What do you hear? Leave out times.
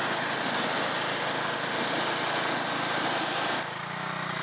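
Gas pressure washer running steadily on its Briggs & Stratton engine, with water hissing out of the spray wand.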